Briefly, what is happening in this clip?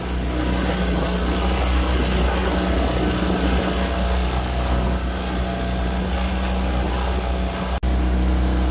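Small fishing boat's engine running steadily under way, with the rush of choppy water around the hull.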